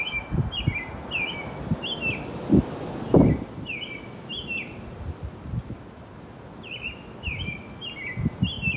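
Female northern cardinal singing: three runs of repeated, falling whistled notes, about two a second, with a pause between runs. Strong wind gusts on the microphone, loudest about two and a half seconds in.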